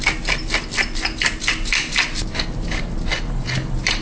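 Hand-twisted pepper mill grinding, a fast run of crisp ratcheting clicks, about five a second.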